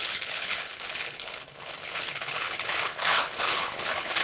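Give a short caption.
Protective plastic film being peeled off the tempered-glass side panel of a be quiet! Pure Base 500DX PC case.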